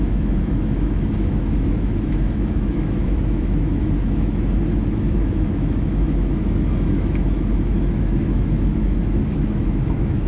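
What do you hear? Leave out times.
Steady, loud cabin rumble of an Airbus A320-214 on final approach, heard from a forward window seat beside the CFM56-powered wing: engine and airflow noise holding an even level throughout.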